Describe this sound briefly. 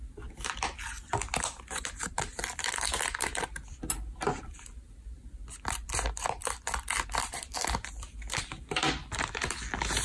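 Foil trading-card booster packs being torn open and crinkled, with the cards handled, in bursts of crackly tearing separated by short pauses.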